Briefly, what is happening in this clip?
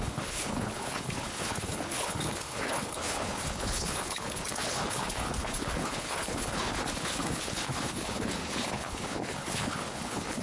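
Footsteps of a walker and several leashed dogs crunching through snow, an irregular patter of soft steps.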